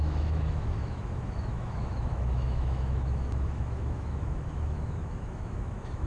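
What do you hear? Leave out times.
Low, steady engine rumble that swells and eases, with faint high chirps above it.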